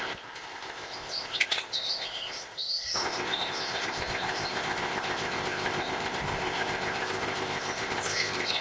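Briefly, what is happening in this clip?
Tractor engine sound running steadily.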